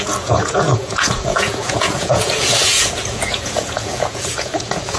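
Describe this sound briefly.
A pug chewing and licking pieces of homemade dog-safe chicken from a hand: irregular wet smacks, licks and small crunches, close up.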